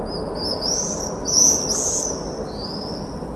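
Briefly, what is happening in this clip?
A flock of birds calling in short, high chirping trills as they fly.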